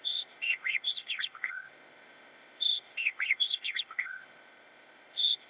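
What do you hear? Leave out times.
Birdsong.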